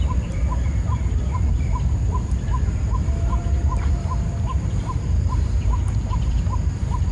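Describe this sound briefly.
Outdoor rural ambience: a steady low rumble.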